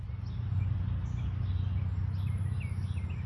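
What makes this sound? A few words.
birds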